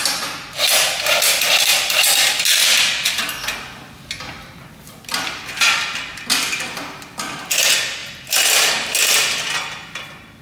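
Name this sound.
electric drill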